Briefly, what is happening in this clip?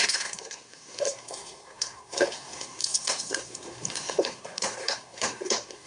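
Repeated metallic clicking and clinking of hand tools and small metal parts while nuts and bolts are worked off a dismantled water heater.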